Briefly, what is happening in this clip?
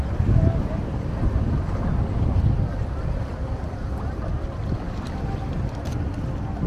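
Wind buffeting the microphone: a low, uneven rumble that swells in gusts, over harbour ambience with faint distant voices.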